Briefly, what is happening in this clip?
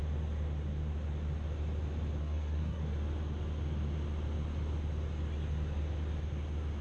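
Cessna 172's piston engine and propeller droning steadily in cruise flight, heard from inside the cabin, with a steady hiss over the low drone.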